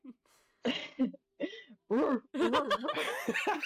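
A person imitating a dog with short barks and yips in place of words, mixed with laughter.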